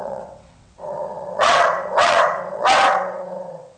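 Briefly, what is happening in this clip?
A dog barking loudly in groups.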